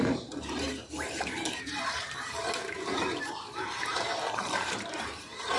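Wooden spoon stirring sugar into a pot of thin mocotó broth to melt it: faint sloshing of the liquid with light, scattered scrapes and clicks of the spoon against the pot.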